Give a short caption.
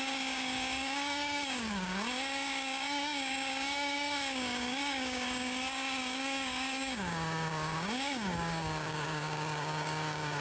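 Small two-stroke engine of a radio-controlled monster truck, heard from a camera mounted on the truck. It buzzes at high revs with several quick throttle drops and climbs.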